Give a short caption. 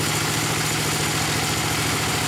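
Band sawmill running steadily as its blade rips lengthwise through a bayur (Pterospermum javanicum) log: a constant machine hum with an even sawing hiss.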